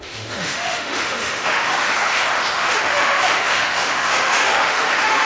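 Audience applauding in a council chamber, swelling over the first couple of seconds and then holding steady.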